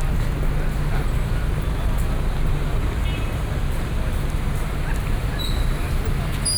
Zhongshan District, Taipei City - Walking through the small streets
Walking through the small streets, Environmental sounds, Motorcycle sound, Traffic Sound, Binaural recordings, Zoom H4n+ Soundman OKM II